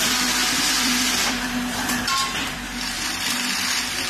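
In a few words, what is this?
CNC lathe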